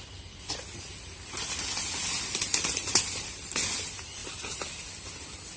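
A steady high insect drone from the surroundings, with rustling and a quick run of sharp clicks a little before the middle.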